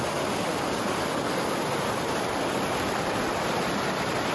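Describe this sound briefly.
River rapids rushing steadily.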